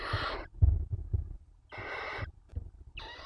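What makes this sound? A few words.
barn owl chick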